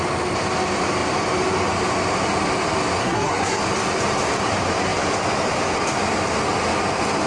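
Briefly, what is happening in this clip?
MTR M-Train electric multiple unit running, heard from inside the carriage: a steady rumble of wheels and running gear.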